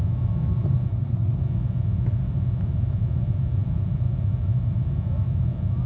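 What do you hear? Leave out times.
Steady low rumble with no clear breaks, picked up by an outdoor microphone, with a few faint short glides above it.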